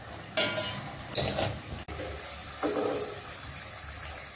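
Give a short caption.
Hot oil sizzling faintly around chana dal vadas deep-frying in a pan.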